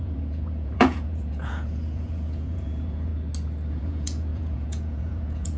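A drinking glass set down on a table with one sharp knock about a second in, then a few faint wet mouth clicks from finger-licking, over a steady low hum.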